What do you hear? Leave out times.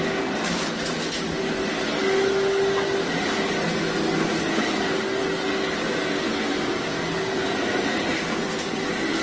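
Bagless canister vacuum cleaner running steadily over heavily soiled carpet, its motor humming under a loud rushing suction, with grit and debris crackling as they are sucked up.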